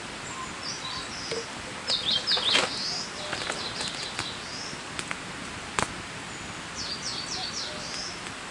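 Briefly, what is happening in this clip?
Small birds chirping in quick runs of short, high notes, four bursts spread through the stretch, over a steady outdoor hiss, with a few sharp isolated clicks.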